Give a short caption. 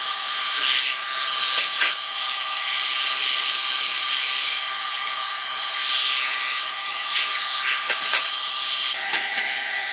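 Electric power tool motor whining steadily while it works wood, with a hiss of cutting or sanding under the whine and a few sharp knocks.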